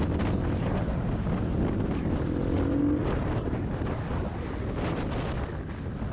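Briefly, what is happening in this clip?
Enduro dirt-bike engine running and revving up and down under throttle while riding, mixed with wind buffeting on the helmet camera's microphone.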